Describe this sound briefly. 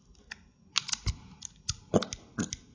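Close-miked eating of jjajangmyeon.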